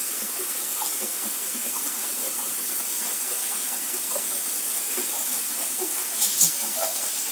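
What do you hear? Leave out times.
Tractor-driven grain-cleaning machine running: its winnowing fan gives a steady rushing hiss, with small scattered rattles as grain shakes across the sieve.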